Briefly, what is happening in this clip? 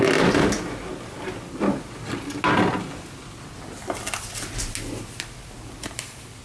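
Cardboard box and clear plastic packaging tray being handled and opened.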